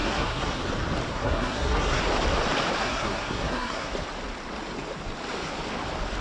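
Sea waves washing and foaming against shoreline rocks, with a swell of surf about one and a half seconds in. Wind buffets the microphone with a low rumble that eases in the second half.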